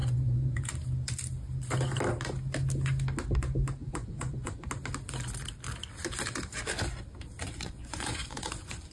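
Marker or pen strokes on paper, colouring in a small picture on a printed savings tracker: a run of quick, scratchy ticks and taps. A steady low hum sits under the first half and fades out about halfway through.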